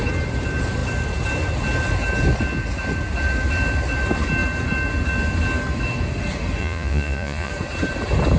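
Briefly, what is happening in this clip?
Freight train cars rolling past close by: a steady low rumble of steel wheels on rail, with knocks and clacks over the rail joints. A faint thin high whine runs through much of it.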